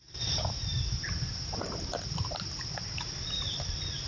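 Black bear feeding at the ground, its eating noises coming as short irregular clicks and crunches over a steady low rumble. The sound fades in from silence just after the start as a new trail-camera clip begins.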